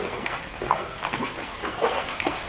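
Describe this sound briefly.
A hooked trout splashing at the surface of a shallow river as it is played on a rod, in irregular short splashes over the steady run of the stream.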